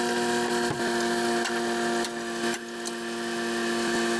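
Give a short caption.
A motor running with a steady hum, its pitch holding even, with a few sharp clicks and knocks over it.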